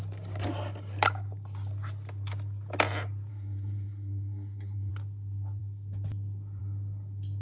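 Handling sounds of a laptop and its charger cable being moved on a desk: a few scrapes and knocks, the loudest about one and two and a half seconds in, over a steady low hum.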